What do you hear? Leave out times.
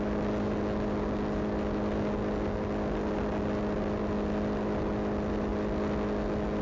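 Road vehicle driving at a steady speed: engine drone holding a constant pitch over tyre and road noise.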